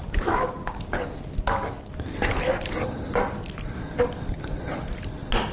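Wooden spatula stirring a thick creamy sauce in a frying pan: soft wet scrapes and squelches with scattered light knocks of the spatula against the pan, the sharpest about five and a half seconds in.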